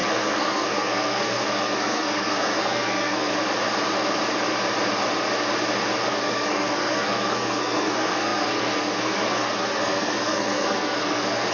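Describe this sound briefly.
Steady machine whir with a constant hum, unchanging throughout: a motor-driven machine running continuously.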